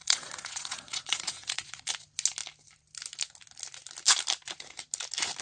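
Foil wrapper of a Pokémon trading-card booster pack crinkling and tearing as it is opened by hand: a run of irregular crackles, the sharpest about four seconds in.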